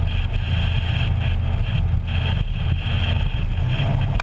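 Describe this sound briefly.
Motorboat engine running steadily as the boat cruises, with wind and water noise on the microphone.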